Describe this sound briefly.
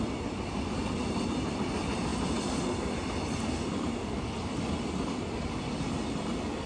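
Container wagons of a freight train running through a station, their wheels clattering over the rail joints.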